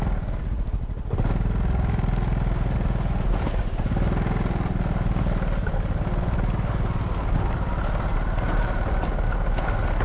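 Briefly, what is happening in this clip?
Small motorbike engine running steadily while riding over a rough grassy track, with a few short knocks along the way.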